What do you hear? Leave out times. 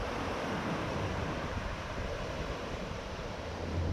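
Steady rushing wind on the microphone over the low rumble of an Isuzu pickup truck driving through deep mud.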